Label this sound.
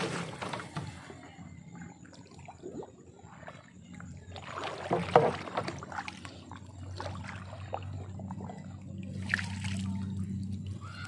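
water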